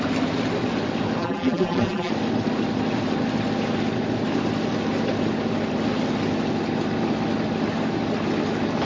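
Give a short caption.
Sailboat's inboard engine running at a slow, steady speed, a constant low drone.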